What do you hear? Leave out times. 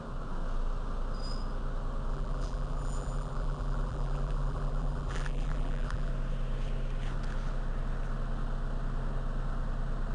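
Heuliez GX 127 city bus's diesel engine idling steadily with a low, even pulse.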